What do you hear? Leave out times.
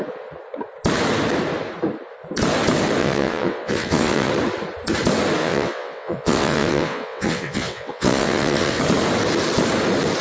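Fireworks going off in a dense barrage.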